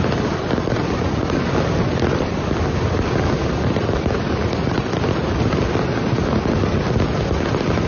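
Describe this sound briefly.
Heavy rain pouring onto flooded ground: a dense, steady hiss thick with small drop impacts.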